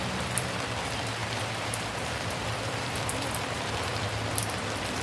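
Steady rain falling on the tent canopy overhead, with scattered sharp drop ticks, over a low steady hum.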